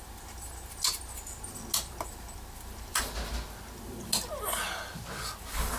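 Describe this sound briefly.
Hands smacking and tapping against each other and the body during sign language.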